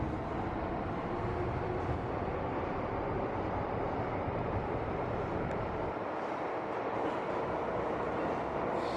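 Cabin running noise of an MTR Island Line M-train (Metro-Cammell electric multiple unit) travelling through the tunnel: a steady rumble of wheels on rail and running gear. The low rumble thins about six seconds in, and a higher tone joins near the end.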